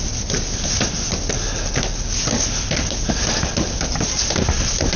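Footsteps of several people walking on pavement and then climbing stone steps: irregular sharp heel clicks and scuffs, several a second, growing louder and more frequent about halfway through.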